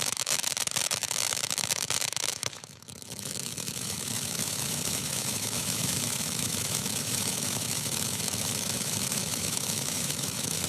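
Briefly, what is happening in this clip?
Black Cat Big Cat ground fountain firework spraying sparks: a steady, loud hiss thick with rapid crackling.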